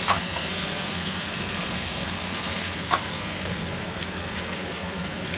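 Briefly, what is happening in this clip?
Potatoes and peas sizzling in a tomato masala gravy in a non-stick pot, a steady frying hiss. A few short knocks from the spatula stirring against the pot.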